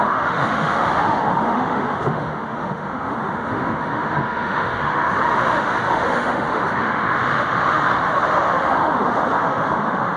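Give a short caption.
Steady rushing noise of car traffic on the bridge roadway alongside, dipping briefly a couple of times.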